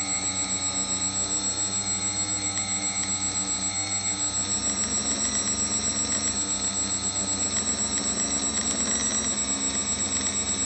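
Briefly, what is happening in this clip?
Quadcopter's four Suppo 2212 1200kv brushless outrunner motors spinning 8x4.5 propellers in flight, heard through a camera fixed directly to the frame: a steady motor drone.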